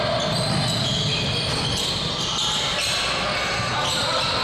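Basketball game sound in a gym: a ball bouncing on the court amid indistinct voices of players and spectators, echoing in a large hall.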